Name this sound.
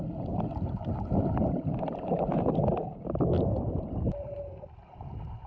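underwater water noise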